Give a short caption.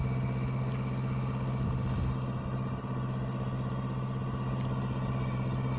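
Arjun Novo 605 tractor's diesel engine running steadily under load while it drives an 8-foot Maschio rotavator through a flooded paddy field, puddling.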